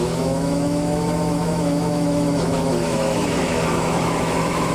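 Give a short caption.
Fishing boat's engine and hydraulic trap hauler running under load: a steady low drone with a higher whine that rises and falls a few times as the sablefish traps are hauled aboard.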